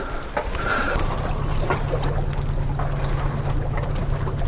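Steady low wind rumble on the microphone, with faint clicks and rustles of hands handling a plastic tackle box and a square-bill crankbait.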